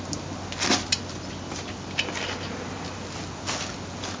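Short clinks and scrapes of hand tools on a truck's wheel brake during a brake pad change, a few separate strokes with the loudest about a second in, over a steady low hum.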